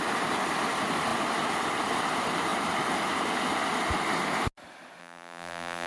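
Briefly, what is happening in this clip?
Small mountain creek flowing steadily over rocks, a constant rushing of water.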